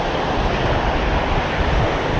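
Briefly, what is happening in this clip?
Small waves breaking steadily on a sandy shore, with wind buffeting the microphone in a low, uneven rumble.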